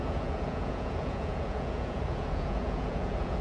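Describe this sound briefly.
Neobus Mega BRT articulated bus driving along, heard from inside the passenger cabin: a steady engine drone mixed with road noise.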